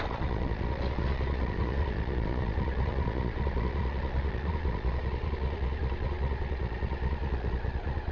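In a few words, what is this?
motorcycle engine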